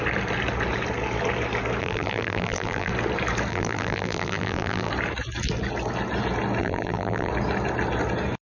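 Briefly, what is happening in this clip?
Toy fishing pond running, its water circulating with a steady trickle over a low hum, with a few light plastic clicks.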